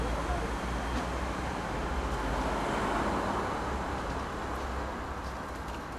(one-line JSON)
{"title": "Rijeka, Pigeons Invasion - Rijeka, Pigeon Invasion", "date": "2010-08-01 17:35:00", "latitude": "45.33", "longitude": "14.44", "altitude": "7", "timezone": "localtime"}